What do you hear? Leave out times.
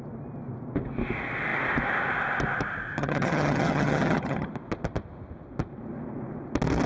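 Aerial fireworks display.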